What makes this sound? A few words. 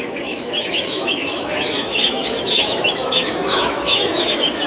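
bird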